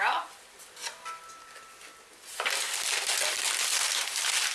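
Tissue paper being pulled from a gift box, crinkling and rustling from about halfway in, after a brief voice at the start.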